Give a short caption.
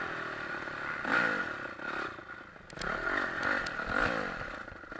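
Dirt bike engine heard from the rider's helmet, revving up and falling back over and over as the throttle is opened and shut around a motocross track, with several brief drops where the throttle is cut.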